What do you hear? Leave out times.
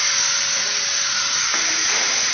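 Angle grinder with a cut-off disc cutting through a sheet-steel cable tray in several passes, the loud grinding breaking off briefly between them.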